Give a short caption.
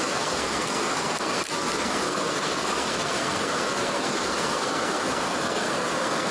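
Steady rushing of a rainforest creek flowing over rocks, with a few light, sharp clicks.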